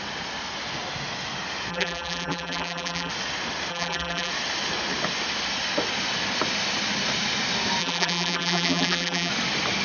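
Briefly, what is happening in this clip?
Steam locomotive, a BR Standard Class 4 2-6-0, running in along the platform: a steady hiss of steam with wheel-on-rail noise, growing steadily louder as it approaches.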